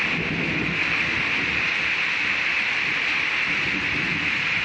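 Rain falling steadily, with thunder rumbling low in two swells, the first about half a second in and the second about three and a half seconds in.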